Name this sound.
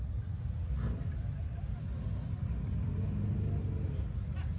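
motorcycle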